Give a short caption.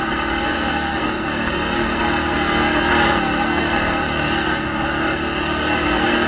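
1996 Yamaha Kodiak ATV's single-cylinder four-stroke engine running at a steady, even speed while the quad rides along a snowy trail.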